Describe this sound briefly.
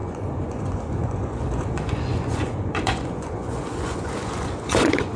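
Red dishes being handled in shredded paper filler: light rustling and a few small clicks.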